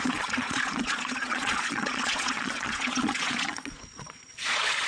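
Water sloshing and splashing in a plastic bucket dipped at a pond's edge, with a few sharp knocks of the bucket. Near the end a short rush of water as the bucket is tipped out.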